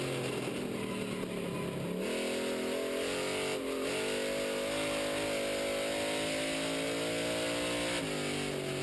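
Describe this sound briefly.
Street stock race car's engine heard from inside the car at racing speed. Its pitch holds high.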